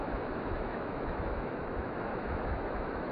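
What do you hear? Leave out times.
Small waves breaking and washing over a shallow rocky reef flat, a steady rushing surf, with wind buffeting the microphone.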